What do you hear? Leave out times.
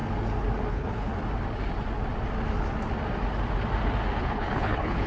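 Engines of a high-speed passenger ferry passing close by: a steady low rumble.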